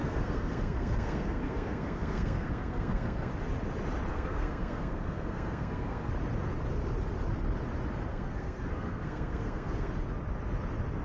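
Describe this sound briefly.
Steady wind noise buffeting the microphone over the Honda CBR250RR's parallel-twin engine and road noise while riding at expressway speed.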